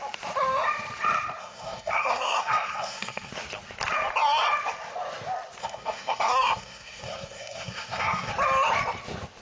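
Animal calls in about six short bouts, each a cluster of pitched cries, with quieter gaps between.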